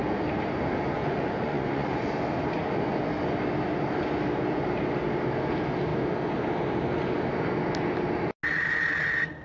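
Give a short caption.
Large lathe with a 6-foot chuck spinning a 5-ton crusher impact rotor: a steady mechanical rumble with a low hum and faint ticks.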